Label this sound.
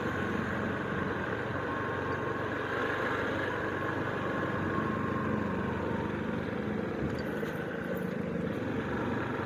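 motorcycle engine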